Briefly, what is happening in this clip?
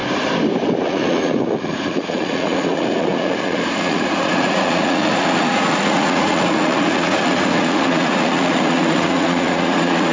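TransPennine Express Class 185 diesel multiple units, their underfloor diesel engines running steadily.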